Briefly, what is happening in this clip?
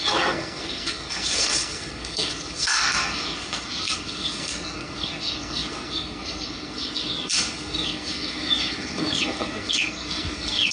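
Chickens clucking, with repeated short falling chirps and scattered knocks.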